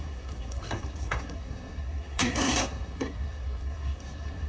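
Steel ladle knocking and scraping in a steel pot while scooping wet boiled mustard greens into a plastic blender jug: a few light clinks, then one louder clatter about two seconds in, over a steady low hum.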